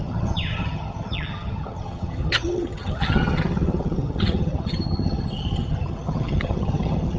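Birds calling in forest ambience: two quick downward-sweeping calls about half a second in, then scattered short whistles, over a low steady rumble. A single sharp click about two and a half seconds in is the loudest sound.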